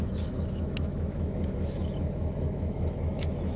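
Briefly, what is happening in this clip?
Outboard boat motor running steadily at low speed, a constant low drone with a fast even pulse, with a few faint clicks over it.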